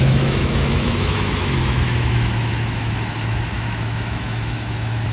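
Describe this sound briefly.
A steady low engine hum with a wide rushing noise that slowly fades.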